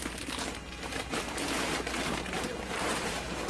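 Crinkling and rustling of large plastic dog food bags as they are handled and pulled from a store shelf, in irregular bursts.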